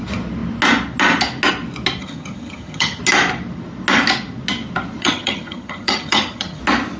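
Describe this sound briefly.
Metal spoon clinking against a small bowl in irregular single taps while mixing a salad dressing.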